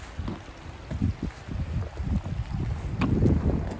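Wind buffeting the microphone in low, uneven gusts, growing stronger near the end.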